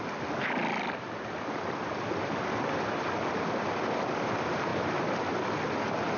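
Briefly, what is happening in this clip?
Rushing water of a waterfall, a steady even noise.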